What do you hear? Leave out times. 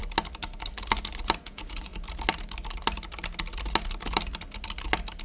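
Typing on a custom Austin R2 mechanical keyboard fitted with lubed 67 g Zilent silent tactile switches and lubed Durock stabilizers.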